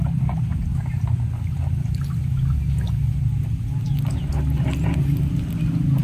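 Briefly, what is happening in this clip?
Water splashing and sloshing in a shallow muddy channel as large catfish move and break the surface, with many small scattered splashes over a steady low rumble.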